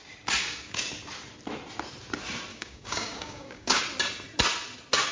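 Footsteps on concrete, a steady walking pace of about two sharp steps a second.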